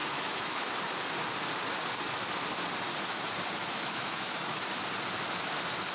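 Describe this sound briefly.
Multi-head computerised embroidery machine running, its many needle heads stitching together in a steady mechanical drone.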